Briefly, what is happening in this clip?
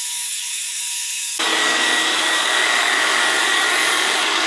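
Mafell Z5Ec portable bandsaw running and cutting into a thick timber beam, a steady motor whine with the rasp of the blade in the wood.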